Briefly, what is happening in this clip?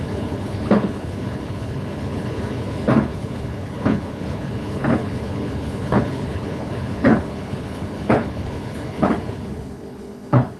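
Indesit IDC8T3 condenser tumble dryer running, its motor humming steadily while the drum turns.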